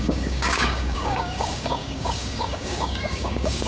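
Chickens clucking in a run of short notes, with a brief rustle of paper and cloth about half a second in as a bundle of dried fish is unwrapped and handled.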